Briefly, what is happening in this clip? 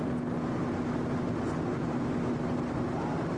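Steady airliner cabin noise in cruise: an even rush of airflow with a constant droning hum from the CFM turbofan engines.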